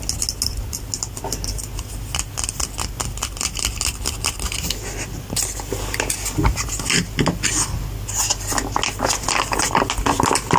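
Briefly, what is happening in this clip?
Close-up crinkling and crackling of a plastic fruit purée squeeze pouch with a foil back, squeezed and rubbed by fingers.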